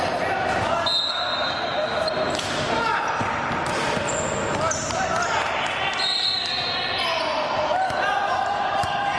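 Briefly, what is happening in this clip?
Basketball game in a large, echoing gym: a basketball bouncing on the hardwood floor, short high shoe squeaks and players' voices calling out.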